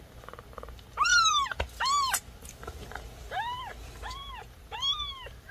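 Kitten meowing: a series of about six short, high-pitched mews, each rising and falling in pitch, about one a second, the first two the loudest.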